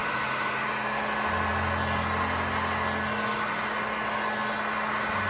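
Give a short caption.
Tacklife electric heat gun blowing steadily over wet resin, pushing the white resin into wave foam.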